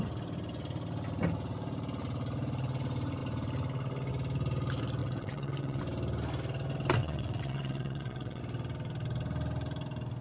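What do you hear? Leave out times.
Small boat engine running steadily at a low, even hum, with a few light knocks.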